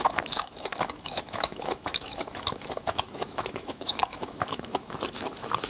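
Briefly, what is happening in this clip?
Crunching and chewing of fried churros, picked up close by a clip-on microphone: the crisp crust crackles in a dense, steady run of small cracks with each bite and chew.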